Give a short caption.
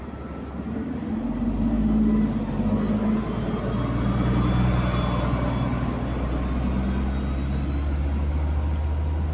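City bus pulling away from the stop.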